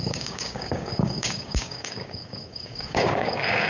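Crickets chirping in a steady, evenly pulsing trill, with sharp firework pops and crackles scattered through it. About three seconds in, a louder rush of firework noise sets in.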